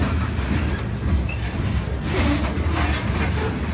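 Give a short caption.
Loaded-rail freight train of covered hopper cars rolling past at close range: a steady rumble of steel wheels on rail, broken by frequent irregular clicks and clanks as the wheel trucks pass.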